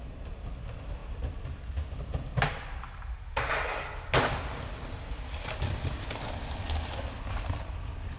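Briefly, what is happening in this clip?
Skateboard wheels rolling over concrete in a steady low rumble, with sharp clacks of the board hitting the pavement several times.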